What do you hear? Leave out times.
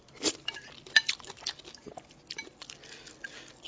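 Close-up eating sounds of spicy fried noodles: chewing and slurping, with chopsticks clicking and scraping against the bowl. There are many short clicks and several longer slurps throughout.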